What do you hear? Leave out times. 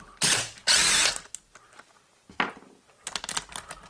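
Metal clanks and knocks of wrenches and a steel bar worked on the cast-iron head of an antique Rottler boring bar.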